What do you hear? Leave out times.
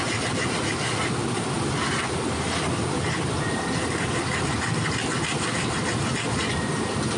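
Sandpaper rubbed by hand along a forest red gum didgeridoo: a continuous scratchy rasp of stroke after stroke.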